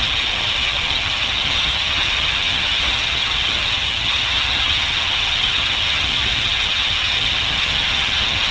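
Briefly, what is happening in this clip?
Riding motorcycle.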